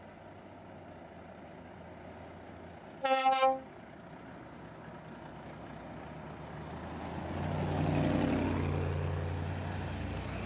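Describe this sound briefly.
Heavy lorries running past on a lane.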